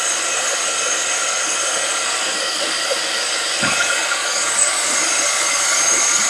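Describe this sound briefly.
Craft heat gun running steadily, blowing hot air to dry wet ink: a continuous hiss of rushing air with a faint whine from its fan motor.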